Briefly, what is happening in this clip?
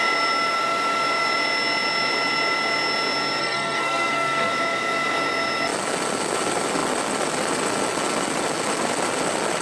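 Loud, steady cabin noise of an MH-53E Sea Dragon helicopter in flight: its three turboshaft engines and drive train give several steady high-pitched whines over a constant rushing roar.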